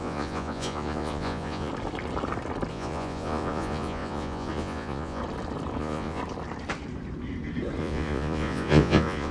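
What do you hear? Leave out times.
Chicken kaldereta stew bubbling at a simmer in a stainless steel pot, with scattered sharp clinks of a ladle against the pot as it is stirred.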